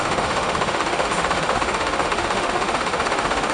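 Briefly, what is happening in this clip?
Dump truck's diesel engine running steadily with a dense rattle, driving the hydraulic hoist that raises the loaded bed to tip out fill soil.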